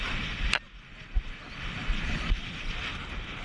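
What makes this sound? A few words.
wind noise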